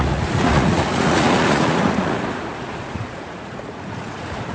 Russia, The White Sea - The White Sea, The Karelia shore
The White Sea, The Karelia shore. The recording was made during a trip to shore the White Sea.
Запись сделана во время путешествия по берегу Белого моря. Карельский берег.
Recorded on Zoom H4n
Republic of Karelia, Russia, 22 June 2012, 09:00